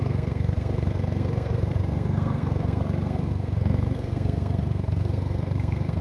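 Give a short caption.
Small riverboat's motor running steadily at cruising speed, a constant low drone with no change in pitch.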